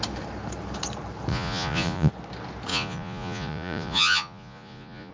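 Semi-trailer landing gear crank being handled: scattered metallic knocks and clanks, with a louder squeaky rattle about three and a half seconds in. A truck engine idles underneath and drops away near the end.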